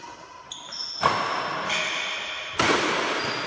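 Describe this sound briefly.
Badminton rackets striking the shuttlecock in a doubles rally: about seven sharp hits.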